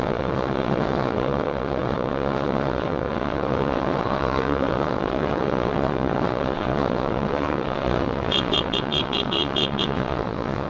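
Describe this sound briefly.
Wind buffeting the microphone of a moving motorcycle, over its engine and road noise, loud and steady.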